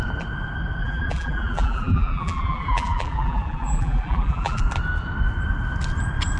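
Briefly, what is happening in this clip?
Emergency vehicle siren wailing.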